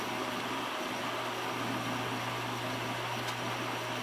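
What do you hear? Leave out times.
Machine-tool spindle running steadily, spinning a rubberized abrasive bit that is pressed onto an aluminum dash panel to engine-turn overlapping circles.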